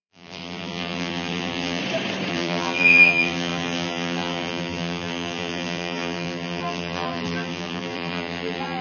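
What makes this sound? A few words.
motor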